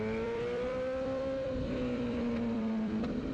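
Suzuki Hayabusa's inline-four engine under the rider, pulling on the throttle with its pitch rising for about the first second and a half. It then eases off a little and holds steady while cruising.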